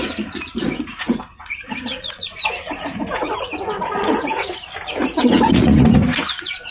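Domestic chickens clucking, with scattered short high peeps; louder for a moment about five and a half seconds in.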